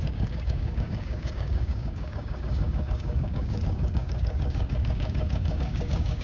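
An engine idling steadily: a continuous low drone with a fine, even ticking over it.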